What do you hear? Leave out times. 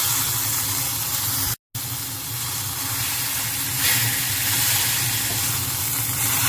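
Beef round searing in olive oil in a hot frying pan: steady sizzling that swells and eases, with a few light crackles.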